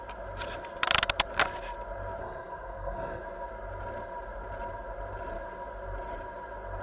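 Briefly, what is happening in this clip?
Turbocharged four-cylinder engine of a Mitsubishi Lancer Evo VII Group A rally car idling steadily while the car stands at the stage start.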